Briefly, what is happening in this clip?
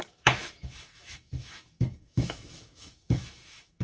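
Wooden rolling pin rolling out flatbread dough on a countertop: long stretches of rapid rattling and scraping as the pin rolls back and forth, with sharp knocks now and then.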